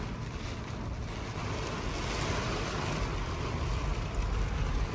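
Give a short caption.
Heavy rain beating on a car's roof and windscreen, heard from inside the car as a steady hiss. Under it runs a low rumble that swells at times, from the storm's wind buffeting the car.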